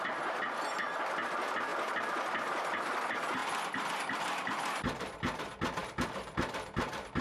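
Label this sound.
pile driver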